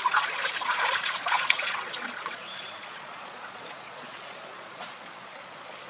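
Water splashing and trickling as a pig-tailed macaque paddles its hands in a shallow pool, for about the first two seconds, then dying down to a faint steady background.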